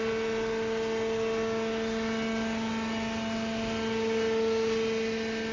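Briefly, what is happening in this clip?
Hydraulic cardboard baler's electric motor and hydraulic pump running, a steady pitched hum that does not change in pitch.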